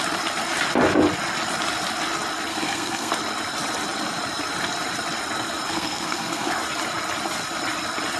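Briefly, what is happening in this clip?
Paella broth simmering steadily in a wide pan.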